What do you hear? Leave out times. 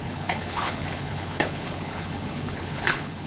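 Raw peanuts deep-frying in very hot oil over high heat: a steady sizzle, with the stirring utensil scraping and clacking through the nuts in several sharp, irregular clicks. The peanuts are partly pale and only starting to turn golden brown.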